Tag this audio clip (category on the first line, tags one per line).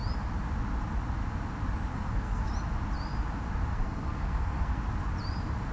Soundscapes > Nature
nature
phenological-recording
alice-holt-forest
soundscape
field-recording